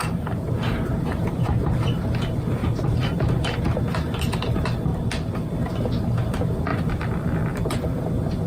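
Phillips screwdriver turning a small screw into a cheap top-handle chainsaw to fasten its dogs (bucking spikes): faint, irregular clicking and scraping of the driver tip in the screw head.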